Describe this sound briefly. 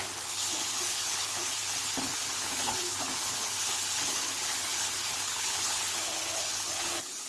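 Prawns and lata stems sizzling in a non-stick wok as they are stirred with a spatula.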